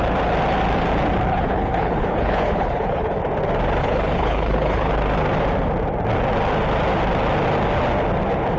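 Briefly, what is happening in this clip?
Go-kart running at speed around a track, heard from on board: a loud, continuous engine noise whose pitch rises and falls as the kart speeds up and slows.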